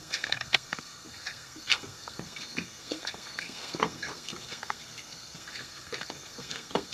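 Raccoons scuffling on wooden deck boards: irregular light taps and scrapes of their claws and feet as they wrestle.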